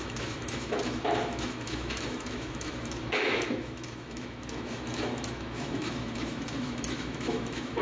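Trigger spray bottle squirting cleaner onto a stainless steel sink in a few short sprays, the loudest about three seconds in, with light knocks against the steel in between.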